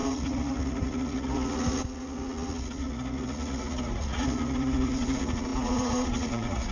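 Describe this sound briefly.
50cc two-stroke motorcycle engine running at high revs while riding.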